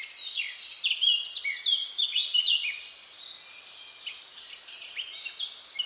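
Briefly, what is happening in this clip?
Field recording of many songbirds singing at once in a forest.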